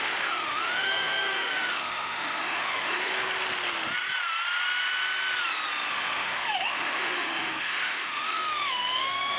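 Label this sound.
power drill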